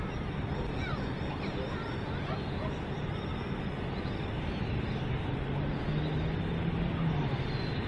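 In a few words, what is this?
diesel locomotive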